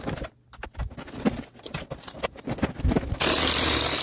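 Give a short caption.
A power tool cutting a Hardie fiber cement plank lengthwise into strips along chalk lines.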